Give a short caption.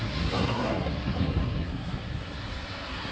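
Surf breaking and washing over black basalt rocks, with strong wind buffeting the microphone in a heavy low rumble.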